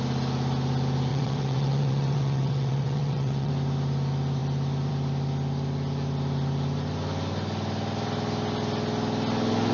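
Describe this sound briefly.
Boostpower 625 hp V8 racing engine running on an engine dyno.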